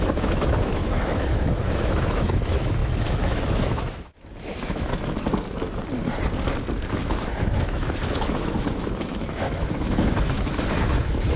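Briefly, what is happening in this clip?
Heavy wind buffeting on a helmet or action-camera microphone while riding a mountain bike down a rough trail, a continuous loud rush with no engine sound.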